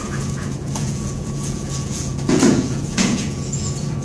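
A dog searching among plastic boxes on a hard floor, heard over a steady low room hum. There are two short soft sounds about two and a half and three seconds in.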